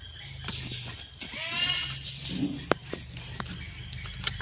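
A few light metallic clicks of a screwdriver working the screws of a small carburettor. A short wavering call is heard about one and a half seconds in.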